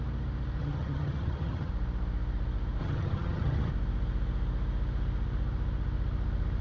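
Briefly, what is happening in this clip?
Car engine idling steadily, a low even hum with an airy hiss above it and no changes in pitch or revs.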